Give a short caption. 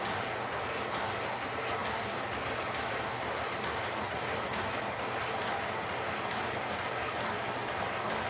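A vintage Marvel power hacksaw and a Harbor Freight horizontal bandsaw both running under power, cutting 1½ by ⅛ inch angle stock: a steady, continuous mechanical noise of motors and blades, with faint repeating clicks from the machinery.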